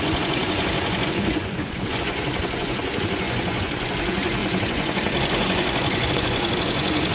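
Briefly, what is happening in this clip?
Sequin embroidery machine stitching sequins onto fabric.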